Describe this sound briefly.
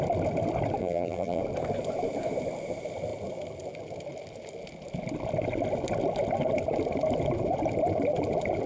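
Scuba diver breathing through a regulator underwater.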